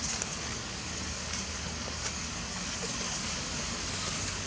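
Steady outdoor background noise: a low rumble with a hiss on top and a few faint clicks.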